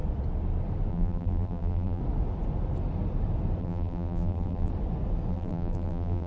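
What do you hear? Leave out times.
Steady low rumble of a car's engine and tyres on the road, heard inside the moving car's cabin.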